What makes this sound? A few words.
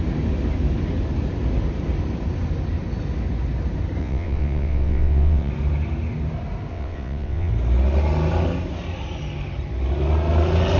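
freight train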